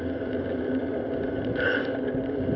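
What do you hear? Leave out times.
Steady wind and road noise from a bicycle being ridden. A high whine comes and goes.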